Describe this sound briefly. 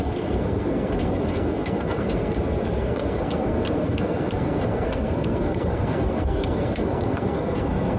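Shallow water running and trickling over beach stones and pebbles in a steady rush.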